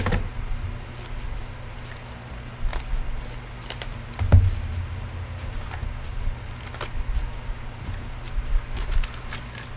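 Clear plastic shrink-wrap on a hockey card box crinkling and crackling as it is cut and pulled off, with scattered sharp clicks and a dull thump about four and a half seconds in. A low steady hum runs underneath.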